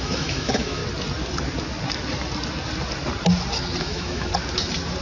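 Steady outdoor background hiss with small scattered ticks, and one sharp tap with a dull thud about three and a half seconds in.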